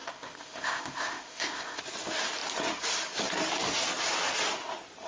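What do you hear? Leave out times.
Cardboard rustling, scraping and knocking as a cat shifts about and climbs over cardboard dividers inside a cardboard box.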